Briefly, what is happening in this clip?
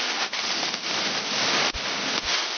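Rubbing and wind noise on a handheld camera's microphone.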